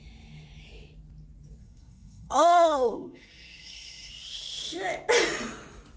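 A woman's wordless vocal cry about two and a half seconds in, rising then falling in pitch, followed by a long breathy exhale and a sharp burst of breath near the end: sounds of dismay at having cut her hair too short.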